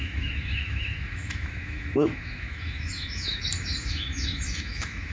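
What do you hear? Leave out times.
Outdoor ambience: wind rumbling on the microphone.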